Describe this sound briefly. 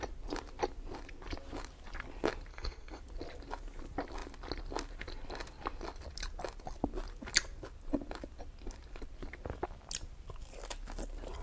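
Close-miked chewing and biting of crispy fried pork.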